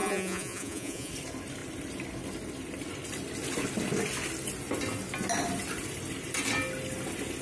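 Chicken curry gravy sizzling in a pan as a little water is poured in, with a few sharp clinks of a spoon against the pan.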